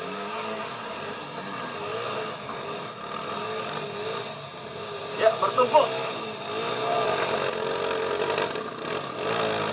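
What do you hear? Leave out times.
Trail motorcycle engines revving up and down as the bikes climb a rough dirt track.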